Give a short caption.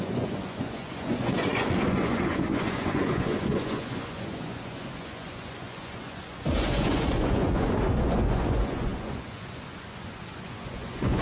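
Steady rain with thunder rolling in again and again.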